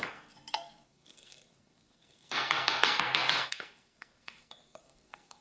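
Matcha powder being scooped from a tin with a metal lid and transferred into a small glass jar. A click as the lid comes off, a scraping rush lasting about a second near the middle, then a string of light taps and clicks.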